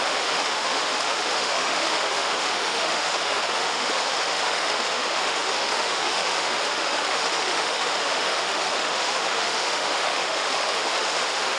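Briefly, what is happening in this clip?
Steady, even rushing noise inside a moving car on a snowy road, picked up by a dashcam's microphone.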